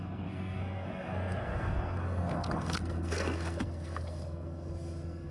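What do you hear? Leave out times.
A motor vehicle passing.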